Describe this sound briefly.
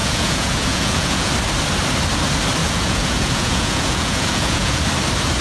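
Steady rushing of Murchison Falls.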